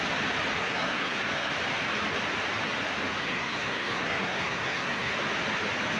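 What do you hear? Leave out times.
Heavy rain pouring down in a steady, loud hiss.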